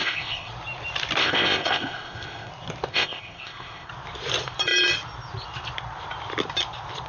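A few knocks and rustling clatters from handling gear, then a short metallic clink about five seconds in from a steel vacuum flask being handled. Birds chirp faintly in the background.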